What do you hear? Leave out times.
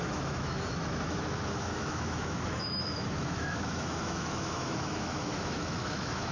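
Dense road traffic in a jam: motorbike, auto-rickshaw, bus and truck engines running together as a steady din, with short horn toots here and there.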